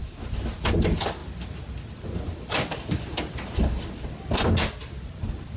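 A door being opened and shut, heard as a few separate thuds and knocks, the loudest about three-quarters of the way through.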